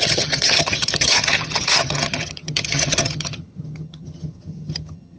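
Foil Pokémon trading-card booster pack wrapper being torn open by hand and crinkling. The tearing stops a little past halfway.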